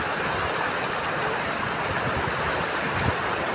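Floodwater flowing across a submerged road: a steady rushing noise.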